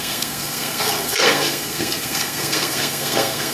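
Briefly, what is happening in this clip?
Handling noise while a clay sculpture is worked with a brush: a few separate sharp knocks and scrapes.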